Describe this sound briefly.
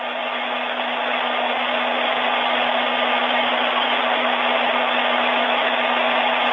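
Steady hiss of the International Space Station's cabin ventilation and equipment, with a constant low hum.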